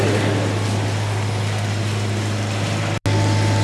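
A steady low hum under a noisy hiss, with a brief dropout to silence just past three seconds.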